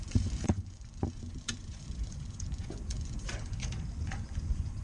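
Wind buffeting the microphone in a steady low rumble, with a few sharp knocks from gear being handled on the boat in the first couple of seconds.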